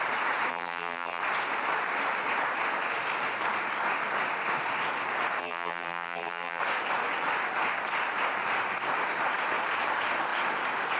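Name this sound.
applause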